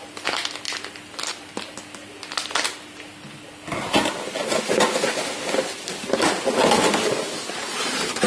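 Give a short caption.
Handling noises: crinkling packaging and irregular light knocks and clatter of hard plastic parts.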